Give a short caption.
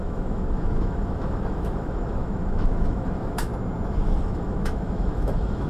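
City bus driving in traffic: steady engine and road noise from the bus, with occasional light clicks and rattles.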